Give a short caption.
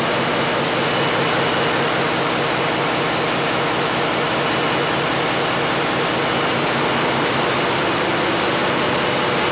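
Loud, steady drone of heavy machinery running in an engine hall, with a fast, even pulsing throughout.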